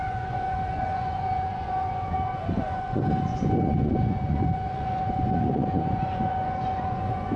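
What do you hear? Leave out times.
Railway level-crossing warning alarm holding one steady, unbroken tone, with motor traffic rumbling underneath.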